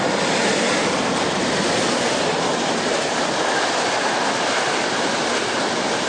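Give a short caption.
Electric-hauled passenger train passing.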